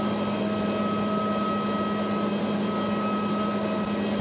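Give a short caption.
Steady machinery drone on the ramp beside a parked jet airliner at its gate: a constant low hum under a steady high whine, with no change in pitch or level.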